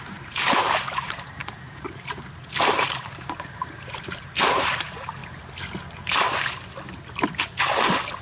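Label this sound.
water splash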